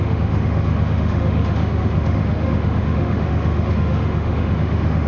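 Steady low drone of an AS1000 diesel railcar's engine and running gear, heard inside the passenger cabin while the train is under way, with a few faint clicks in the first half.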